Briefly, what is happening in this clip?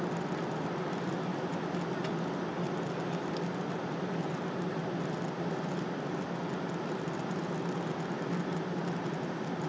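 Jet airliner cabin noise at cruise: a steady, unchanging rush of airflow and engines with a constant low hum underneath.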